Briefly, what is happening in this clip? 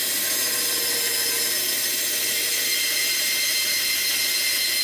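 Bandsaw running on its high speed setting, its blade cutting through a block of walnut about 1.5 inches thick. The cutting noise is loud and steady.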